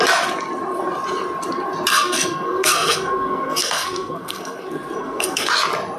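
A metal ladle stirring mutton curry thinned with freshly added water in a stainless-steel pressure cooker pot: liquid sloshing, with about five sharp clinks of the ladle against the pot.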